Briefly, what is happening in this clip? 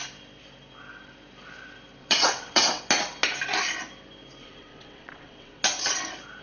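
Steel serving spoon scraping and knocking against a kadai as cooked drumstick masala fry is scooped out into a bowl. It comes in several short clusters of clinks and scrapes with pauses between them.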